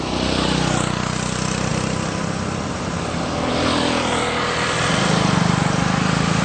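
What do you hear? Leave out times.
A motor vehicle passing.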